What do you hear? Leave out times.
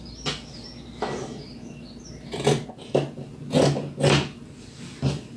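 Fabric scissors cutting through Ankara print cotton fabric along a curved line.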